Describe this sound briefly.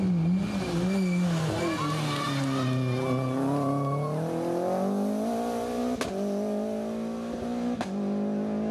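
Rally cars taking a hairpin on a special stage one after another. Each engine revs hard, drops away under braking and climbs again through the gears as the car accelerates out, with some tyre squeal.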